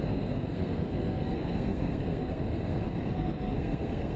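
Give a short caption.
Yamaha Diversion motorcycle's air-cooled inline-four engine running steadily at road speed, with wind rushing over the microphone.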